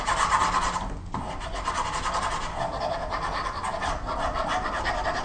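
Stylus rubbing back and forth across a drawing tablet to erase the board: a steady, faint, scratchy rasp with a short break a little under one and a half seconds in.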